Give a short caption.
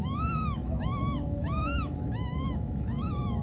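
Baby monkey crying: a run of about six short calls that rise and fall in pitch.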